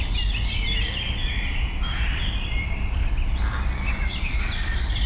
Maribor Studenski forest ambience. cars everwhere.
(SD702 DPA4060)